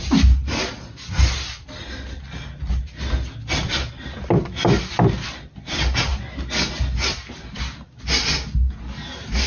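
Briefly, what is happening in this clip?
Barefoot shadowboxing on a wooden floor: a steady run of short, sharp exhaled breaths with the strikes, over low thuds and rubbing of bare feet stepping and kicking on the boards.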